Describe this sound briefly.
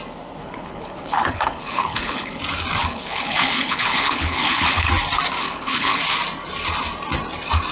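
Clear plastic packaging crinkling and rustling as it is handled and pulled open by hand.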